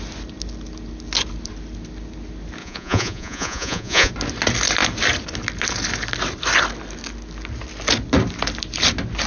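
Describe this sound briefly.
Glossy slime being stretched, squeezed and kneaded by hand, giving irregular sticky crackles and clicks.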